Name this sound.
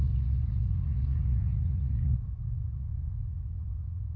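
tractor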